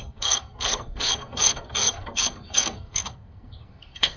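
Hand ratchet wrench clicking in an even rhythm, about ten strokes at under three a second, as a suspension ball joint nut is worked loose; after a short pause, two more quick clicks near the end.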